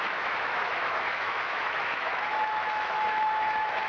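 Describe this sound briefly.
Concert hall audience applauding steadily, the clapping starting as the final two-piano chord dies away.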